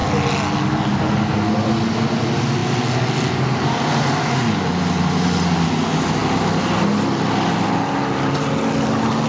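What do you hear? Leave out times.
A pack of old cars racing on a short oval, joined nose to tail in trains, with many engines running hard at once. Their overlapping pitches rise and fall as they accelerate and lift through the turns.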